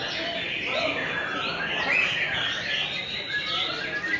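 White-rumped shama singing a fast, dense run of chirps, trills and short gliding whistles, with one louder sharp note about two seconds in.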